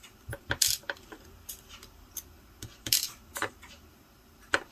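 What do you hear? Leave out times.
Small metal lock parts (pins, drivers, springs and sliders of an M&C Matrix lock) clicking and clinking as the lock is taken apart, in scattered sharp taps.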